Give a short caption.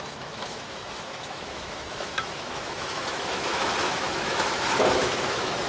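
Steady rushing hiss of strong wind.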